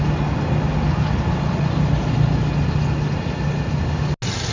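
A steady low motor hum. About four seconds in, the sound cuts out for an instant and a hiss of fish frying in hot oil comes in over it.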